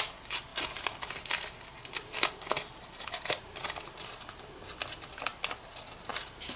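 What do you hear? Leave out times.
Origami paper (kami) crinkling as fingers pinch and curve a folded model to round it: a scatter of short, light crackles.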